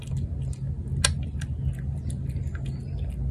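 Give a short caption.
Cat chewing food from a ceramic plate: a run of small, irregular wet clicks of eating.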